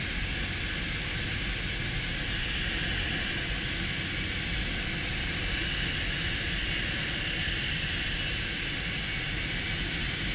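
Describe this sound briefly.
Steady rushing hiss of air over a glider's canopy and cockpit while it is towed aloft behind a tug plane, with a steady low rumble underneath.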